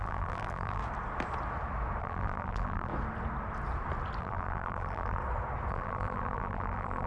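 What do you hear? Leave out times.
Footsteps and scuffs on a rocky, grassy creek bank, heard as faint scattered clicks over a steady low outdoor rumble.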